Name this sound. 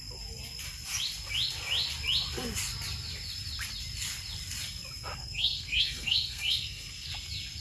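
bird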